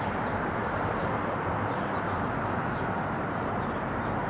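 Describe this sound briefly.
Boeing 777 jet airliner passing on approach with its landing gear down.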